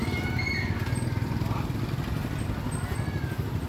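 Small motorbike engine running close by in a busy market lane, over faint voices.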